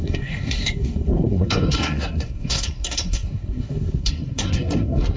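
Socket ratchet clicking and clinking on the nut of a rusty exhaust pipe clamp as it is turned loose, in irregular bursts over a steady low rumble.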